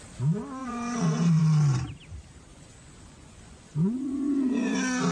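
Lion roaring: two long calls, each rising in pitch at the start, held, then falling away.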